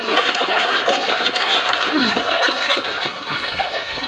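Curd sloshing and swishing steadily in an aluminium pot as a wooden churning stick is spun back and forth between the palms, hand-churning the curd to separate out the butter.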